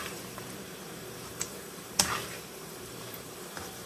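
A cooking spoon knocking against a wok a few times, the loudest about two seconds in, as vegetables are scooped out of simmering broth. A faint steady hiss of the broth lies underneath.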